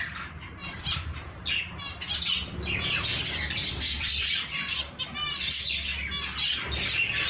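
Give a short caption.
Mixed aviary flock of budgerigars, cockatiels and zebra finches calling continuously, many short high calls overlapping one another.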